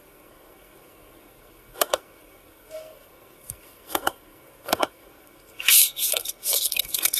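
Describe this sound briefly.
Computer keyboard typing in quick, uneven runs of clicks, after a few single mouse clicks.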